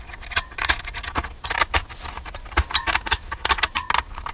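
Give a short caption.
Irregular small metallic clicks and ticks of a precision screwdriver working the CPU heatsink screws loose on a server motherboard, with light handling of the board.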